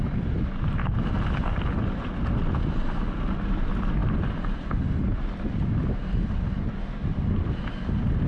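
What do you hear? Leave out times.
Wind buffeting the microphone: a steady, dense rumble with a rushing hiss above it.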